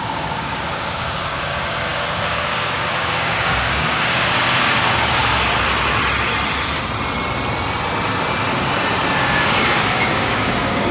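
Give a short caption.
A convoy of bucket trucks on heavy truck chassis running and pulling out one after another, the engine noise growing steadily louder as they draw near.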